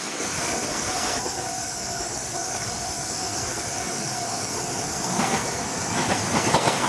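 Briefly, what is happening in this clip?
Meitetsu 300-series electric commuter train passing close by, its wheels clacking over the rail joints.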